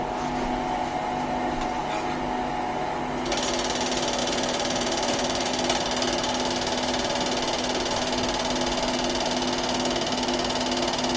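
A small machine running steadily, with a fast mechanical clatter over a low hum; a brighter hiss comes in suddenly about three and a half seconds in.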